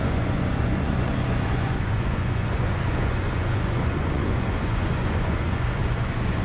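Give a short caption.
Motorcycle engine running steadily under way, with a constant low hum mixed with wind and road noise.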